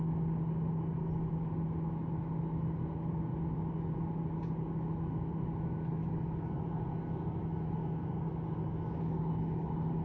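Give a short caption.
Boeing 737-800's jet engines running at taxi power, heard from inside the cabin as a steady drone with a constant low hum.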